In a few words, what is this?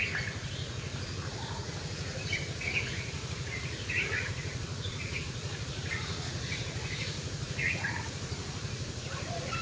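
bird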